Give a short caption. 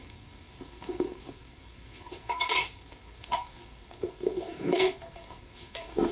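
A screwdriver backing screws out of an Apple II power supply's thin metal case, and the case being handled. The sound is a fast-forwarded run of quick clicks, short scrapes and small metallic clinks.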